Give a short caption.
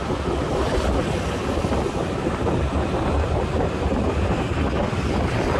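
Wind rushing over the microphone of a rider on a moving motor scooter, over the steady drone of the scooter and the surrounding road traffic.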